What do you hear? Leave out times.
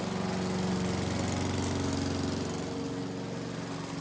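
Gas walk-behind push mower engine running steadily while cutting grass.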